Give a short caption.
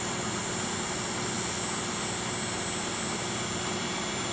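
Miele W3033 washing machine's brushed drive motor and belt running steadily inside the cabinet: a steady high whine over an even rushing hum.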